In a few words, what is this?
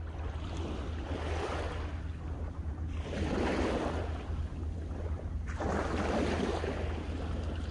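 waves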